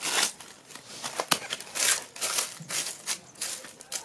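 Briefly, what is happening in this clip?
Clear plastic film crinkling and rustling in irregular bursts as it is folded and pressed tight around a cardboard fireworks box.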